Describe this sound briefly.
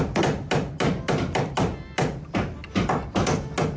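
Hammer blows nailing a white wall panel to a wooden frame.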